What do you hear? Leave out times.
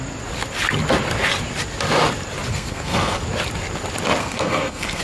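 Plastic water pipe being handled and pushed into a coupling sleeve in wet mud: scattered knocks, scrapes and squelches.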